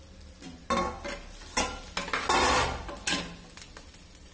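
Stirring and scraping fried rice in a clay pot: several short scrapes, the loudest a longer one a little past halfway, over a light frying sizzle.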